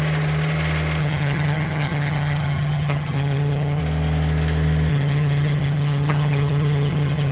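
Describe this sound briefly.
Reinert P530 concrete pump's engine running steadily.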